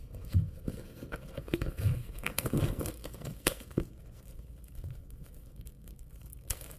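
Plastic shrink wrap being torn and peeled off a cardboard trading-card collection box, crinkling with scattered sharp crackles.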